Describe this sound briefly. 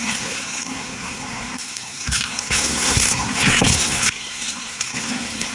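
Creek water trickling faintly.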